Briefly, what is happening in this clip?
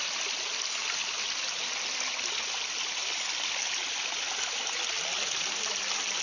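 Shallow stream running over a smooth rock slab and around stones: a steady rush of water with small gurgles.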